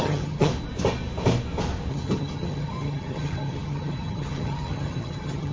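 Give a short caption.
Express train running slowly as it pulls away from a station, heard inside a passenger coach.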